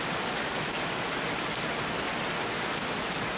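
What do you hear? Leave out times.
Steady rain falling, a faint, even hiss with a few louder single drops landing now and then.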